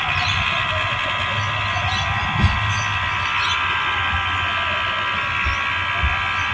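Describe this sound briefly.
Auspit rotisserie's small electric motor running with a steady whine as it turns the spit.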